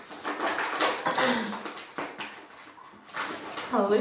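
Women laughing in irregular, breathy bursts of giggles.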